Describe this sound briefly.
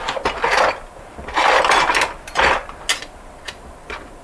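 Craft tools and bottles being handled on a desk: irregular clinks, knocks and rustles, with a few sharp clacks.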